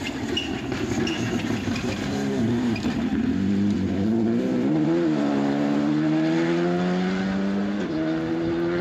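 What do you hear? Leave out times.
Rally car engines at hard throttle on a gravel stage, revs rising and falling repeatedly with gear changes and lifts.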